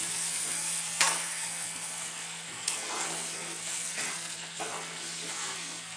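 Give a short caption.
Hot water sizzling as it meets fried broken wheat (daliya) in a hot non-stick pan. The sizzle dies down gradually as the pan is stirred with a spatula, which makes a few light knocks and scrapes.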